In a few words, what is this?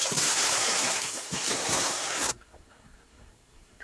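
wind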